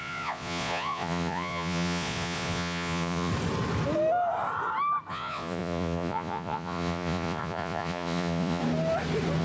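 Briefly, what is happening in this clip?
Rushing, sloshing water on a dark ride, under repeated rising-and-falling shrieks and laughter from the riders.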